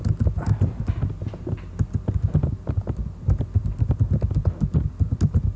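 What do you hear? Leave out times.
Typing on a computer keyboard: a quick, irregular run of key clacks.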